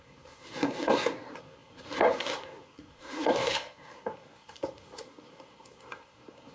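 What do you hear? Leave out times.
Knife cutting an onion on a wooden cutting board.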